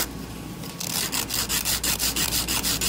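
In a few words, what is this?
nail file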